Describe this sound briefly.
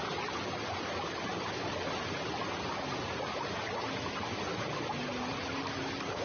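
Swift water rushing steadily along a concrete irrigation channel.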